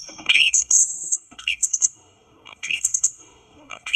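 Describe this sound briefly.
Common starling singing: a high falling whistle.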